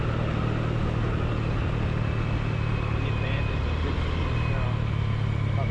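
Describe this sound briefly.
Car engine and road noise heard while driving: a steady low hum that steps up and down in pitch as the speed changes, over constant tyre and wind noise.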